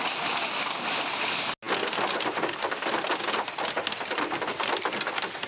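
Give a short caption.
Hailstorm: hail and rain beating down hard on surfaces as a dense, steady clatter of countless small impacts. Three separate recordings follow one another.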